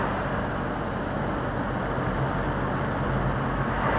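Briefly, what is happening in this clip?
Cab noise of a Volvo FH articulated lorry on the move.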